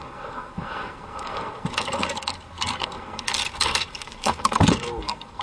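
A bundle of fishing rods and reels clattering and knocking against each other as they are handled, a run of irregular clicks with one sharp knock about four and a half seconds in.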